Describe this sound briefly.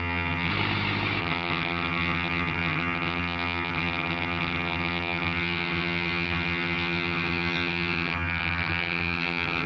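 Massey Ferguson 246 DynaTrack tractor's diesel engine running steadily while it pulls a rotavator through a wet paddy field. The engine note shifts slightly a few times.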